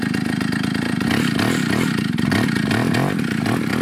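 Small two-stroke chainsaw engine of a homemade snowmobile running and being revved again and again, its pitch rising in short sweeps.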